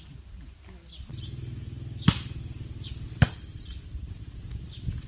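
A volleyball being struck by players' hands: two sharp smacks about a second apart, and a fainter hit near the end. A low steady hum sets in about a second in, and faint high chirps sound throughout.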